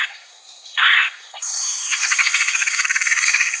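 Red-bellied woodpecker calling: two short rolling churrs about a second apart, then a rapid, evenly pulsed trill lasting about a second. A steady high insect buzz runs underneath.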